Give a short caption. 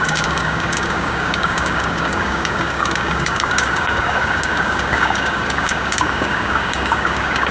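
Underwater sound picked up by a camera on the seabed: faint, irregular clicking and crackling over a low hiss.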